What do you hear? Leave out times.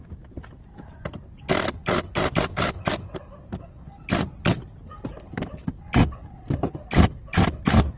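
Irregular sharp clicks and knocks.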